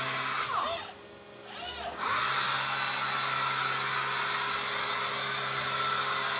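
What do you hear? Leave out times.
Robotic orbital sander on a Yaskawa arm sanding a cabinet door at high speed, with its dust extraction running: a steady whirring noise with a high whine.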